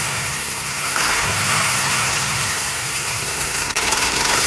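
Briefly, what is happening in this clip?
Tractor engine sound, chugging and revving, with the same short pattern repeating over and over like a loop.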